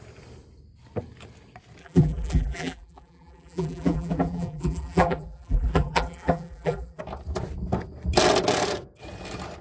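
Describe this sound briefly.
Hand wrenches working the bolts of a car's transmission crossmember from underneath.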